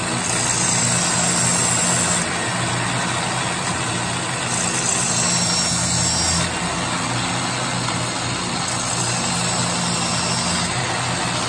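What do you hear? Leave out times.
Automatic saw-blade face grinder running, its wheel grinding the faces of carbide saw tips under coolant, over a steady low motor hum.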